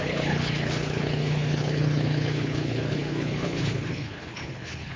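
A motor engine running steadily with a low hum, which drops away about four seconds in.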